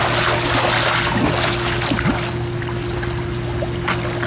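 Pool water splashing and churning as a child swims along the surface, busiest in the first couple of seconds and then settling to gentle lapping, with a few short sharp taps.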